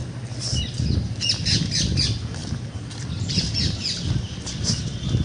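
Many birds squawking and chirping together in the trees, short overlapping calls, over a low rumble.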